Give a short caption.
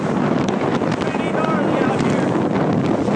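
Strong storm wind blowing over an open boat on whitecapped water, buffeting the microphone in a loud, steady rush.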